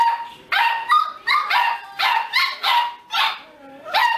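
Beagle puppies barking and yipping in a rapid, steady run of short high-pitched calls, about two a second.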